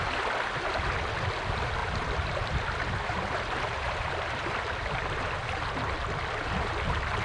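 River water running and rippling, a steady rushing noise with no pauses.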